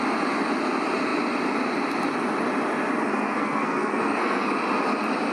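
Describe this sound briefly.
Steady, unchanging roar of jet aircraft engine noise at an airport, with no build-up or fade.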